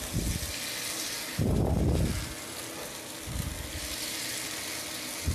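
Batter frying in oil in a kuzhi paniyaram pan, a faint steady sizzle, while spoonfuls of batter are dropped into its cups. A louder dull noise, lasting under a second, comes about one and a half seconds in.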